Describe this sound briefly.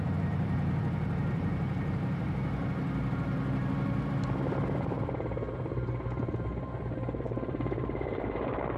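Helicopter running, with a steady engine drone and the fast chop of its rotor.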